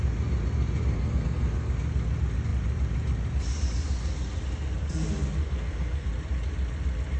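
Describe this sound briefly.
Diesel freight locomotive rumbling steadily, with a few short air hisses.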